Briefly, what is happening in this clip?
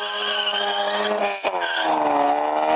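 Car engine accelerating hard at full throttle, its pitch climbing through each gear.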